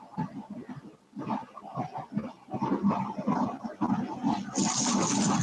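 Beaded necklaces and a metal chain clattering as they are handled, a run of small irregular clicks that grows louder and denser toward the end.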